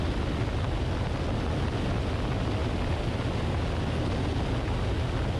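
Steady rush of wind over a wing-mounted camera on a Luscombe light plane in flight, with the low drone of its engine underneath.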